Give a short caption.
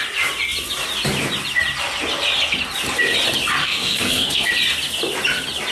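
A brood of chicks peeping continuously in high, rapid chirps, with adult hens clucking low a few times.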